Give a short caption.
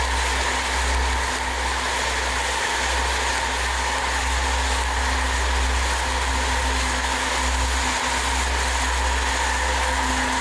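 Quadcopter's electric motors and propellers whirring steadily, heard through the onboard camera's microphone with heavy wind rumble.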